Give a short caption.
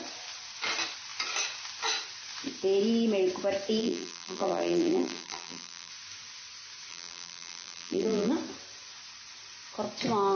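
A metal spoon stirring diced bitter gourd in an iron kadai.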